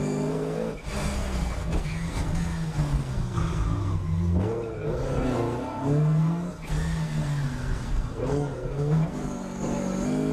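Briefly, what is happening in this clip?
1976 Fiat 131 Abarth rally car's twin-cam four-cylinder engine on Kugelfischer mechanical fuel injection, heard from inside the cabin, revving hard and rising in pitch over and over, cut by quick gear changes on its dog-box gearbox.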